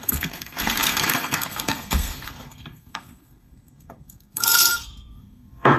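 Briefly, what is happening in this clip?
Crinkling of a foil coffee-bean bag being opened and handled, on and off, with whole coffee beans rattling into the stainless-steel bowl of a DR MILLS DM-7452 blade coffee grinder.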